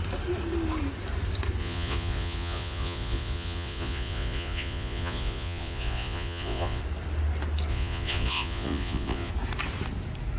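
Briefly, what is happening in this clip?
Hot frying oil sizzling faintly in a steel pan over a wood fire.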